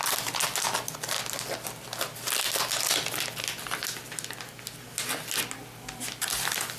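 Crinkling of a plastic soft-bait packet being handled and opened: a rapid, irregular run of crackles that stops near the end.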